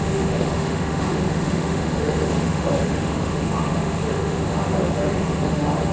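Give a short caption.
Steady heavy drone of the diesel generator sets in an Indian Railways LHB luggage, brake and generator car as it moves slowly past at the tail of an express train.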